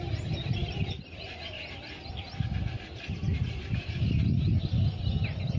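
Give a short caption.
Many small birds chirping in quick, short, overlapping notes, over an uneven low rumble.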